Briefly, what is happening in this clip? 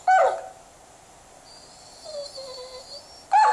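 Chocolate Labrador retriever whining softly.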